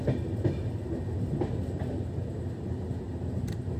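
Express passenger train running along the track, heard from an open coach doorway: a steady rumble of wheels on rails with scattered sharp clacks and knocks as the wheels pass over the track.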